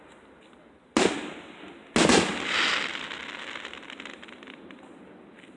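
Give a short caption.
Aerial fireworks shells bursting.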